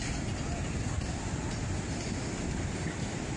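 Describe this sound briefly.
Steady wind buffeting the microphone, with ocean surf beneath it.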